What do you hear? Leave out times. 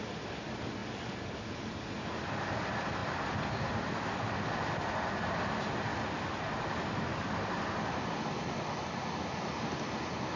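Passenger train running, heard from inside the carriage.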